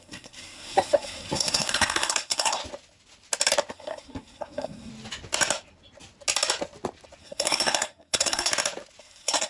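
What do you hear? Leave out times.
Claw hammer striking chunks of dried chaga mushroom on a wooden board, breaking them into fragments: irregular sharp knocks.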